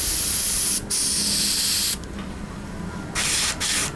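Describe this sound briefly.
Airbrush spraying paint with a hiss of air that starts and stops as the trigger is worked.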